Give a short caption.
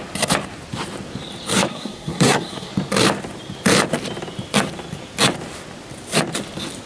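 Kitchen knife dicing an onion on a plastic chopping board.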